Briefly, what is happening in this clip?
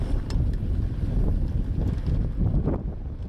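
Wind rumbling over the microphone of a camera riding on a mountain bike descending a dirt trail, with tyre noise on the dirt and frequent clicks and rattles from the bike over bumps.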